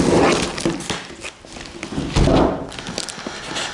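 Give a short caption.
Packing tape on a cardboard box being slit with a small blade and the flaps pulled apart: scraping, tearing and rustling of tape and cardboard in about three bursts, with sharp clicks.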